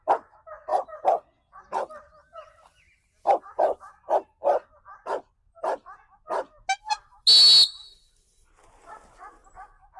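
A dog barking repeatedly, sharp single barks in quick runs with a few higher yips near the end. About three quarters of the way through, a loud whistle blast lasts about half a second and is the loudest sound.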